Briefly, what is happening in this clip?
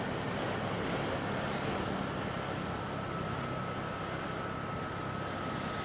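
Steady engine and road noise of a vehicle being driven along a road at a constant pace.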